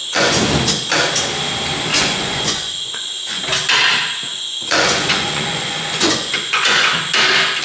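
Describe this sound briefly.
Knocks, clunks and short noisy bursts from a rim-clamp tire changer and the skid steer tire being worked on it, over a steady hum.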